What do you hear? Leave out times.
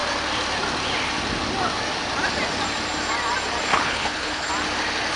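Busy city street ambience: a steady wash of road traffic from passing buses and cars.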